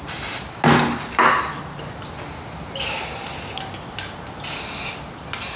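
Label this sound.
spray paint can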